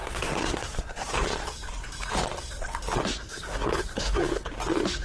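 Teeth biting and crunching through frozen, frost-covered purple ice cubes close to the microphone: a quick run of sharp, crisp crunches, several a second.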